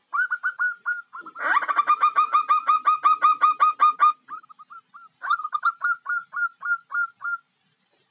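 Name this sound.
zebra dove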